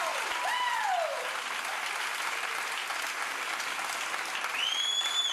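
Audience applauding steadily, with a falling cheer about half a second in and a long high whistle near the end.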